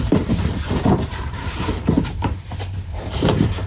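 A large cardboard box and its cardboard sleeve being handled, rubbing and scraping against each other, with a few sharp knocks. The loudest knock comes about a third of a second in.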